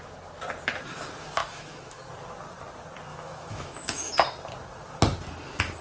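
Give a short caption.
Small clicks and taps from hands handling a thin plastic cup and a needle while piercing its base.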